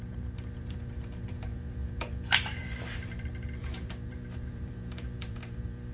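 Manual caulking gun squeezed as it lays a bead of caulk along a seam: faint scattered clicks and one louder clack with a brief ring about two and a half seconds in.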